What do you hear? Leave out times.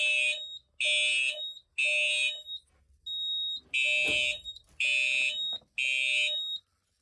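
Fire alarm notification appliances of a Simplex 4100ES system sounding an evacuation tone.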